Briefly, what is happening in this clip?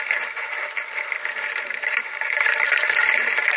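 Storm rain pattering and splashing, with many sharp ticks.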